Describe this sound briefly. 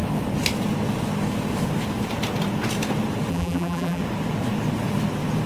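Inside a 485-series electric limited express running slowly as it approaches its stop: a steady rumble of wheels on track.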